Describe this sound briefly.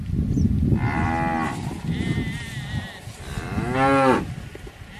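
Cattle mooing: about five drawn-out calls one after another.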